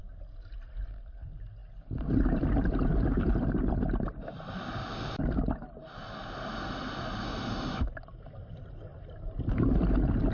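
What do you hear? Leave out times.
Scuba diver breathing through a regulator: hissing inhalations alternate with loud bursts of exhaled bubbles, several breath cycles in a row.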